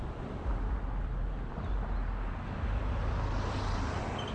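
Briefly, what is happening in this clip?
Road traffic: a vehicle passing.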